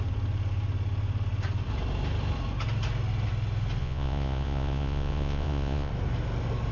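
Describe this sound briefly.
Kubota MX5400 tractor's diesel engine running steadily, heard from inside the cab.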